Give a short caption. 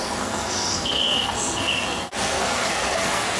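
Small birds singing and calling in short phrases over a steady outdoor hiss.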